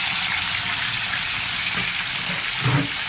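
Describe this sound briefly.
Round scad (galunggong) frying in hot oil in a pan: a steady sizzle.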